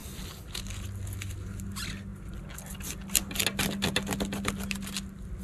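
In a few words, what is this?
fillet knife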